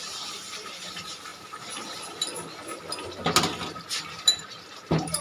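A metal spoon clinking a few times against a steel karai as cumin powder is stirred into a simmering fish curry, with light, widely spaced taps.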